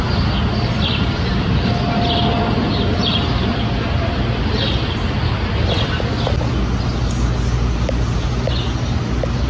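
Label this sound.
bird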